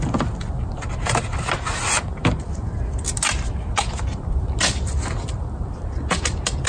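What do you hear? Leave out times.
Duct tape and foam board insulation being handled on a beehive: scattered sharp clicks and taps at irregular intervals.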